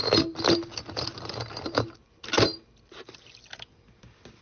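Old steel nail setters clinking against one another and the black plastic tub as a hand lays them into a bath of rust remover: a quick run of small clicks and knocks, with a sharper clack about two and a half seconds in.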